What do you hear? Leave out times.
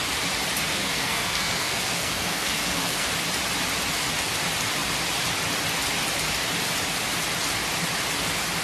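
Steady rain falling in an even hiss, with a few sharper drop ticks now and then.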